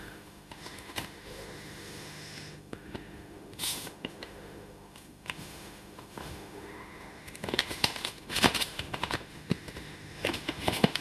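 Sheets of hand-made paper rustling and crinkling as they are handled and unfolded, with a brief rustle about three and a half seconds in and a dense run of crackles from about seven and a half seconds in until near the end.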